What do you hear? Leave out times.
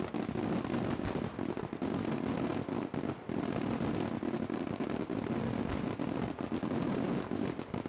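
Aerial firework shells bursting in a dense, unbroken barrage of loud bangs, one on top of another throughout.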